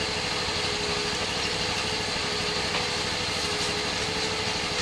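Sewer hydro-jetter running steadily: its engine-driven high-pressure pump gives an even hiss with a steady hum, with no change in speed, as it jets roots out of a sewer main.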